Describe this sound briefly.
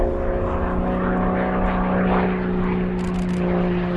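Pitts aerobatic biplane's engine and propeller running through aerobatic manoeuvres.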